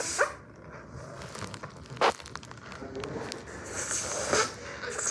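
Balloon noises: scattered soft hisses and clicks, with one loud, sharp snap about one and a half seconds in.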